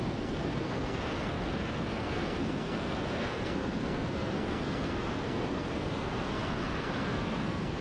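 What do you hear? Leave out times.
Heavy, steady wind rush on an action camera's microphone at highway speed, with a sport motorcycle's engine running underneath it.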